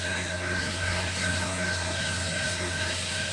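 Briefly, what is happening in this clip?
Steam locomotive whistles blowing long blasts as a steam double-header of a 2-8-0 and a 2-8-2 passes, over the rumble of the working engines.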